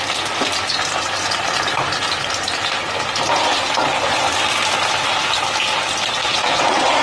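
Chopped onion frying in hot oil in a steel kadhai: a steady sizzle, with the scraping and light ticks of a steel ladle stirring it.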